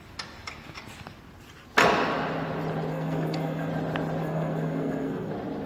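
Centre lathe started about two seconds in: a sudden loud clunk as the spindle engages, then the motor and headstock gearing running with a steady hum while the chuck and steel workpiece spin. A few light clicks come before it, and the hum begins to fade near the end as the lathe slows.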